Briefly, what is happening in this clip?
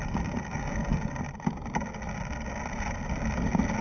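Wind rumble on a moving mountain bike's camera microphone, mixed with tyres rolling on a dirt track and the bike rattling.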